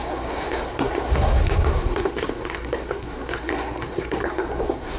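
Hands working a motorcycle helmet's padded liner and its plastic edge bead back into the shell: rustling and crinkling of fabric and plastic with scattered clicks, and one sharp snap about half a second in.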